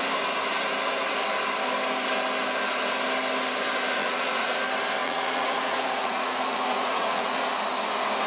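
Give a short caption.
Steady, loud electric-motor whine of a radio-controlled hydraulic Liebherr 956 excavator model's hydraulic pump as it digs, mixed with the motors of other RC construction models.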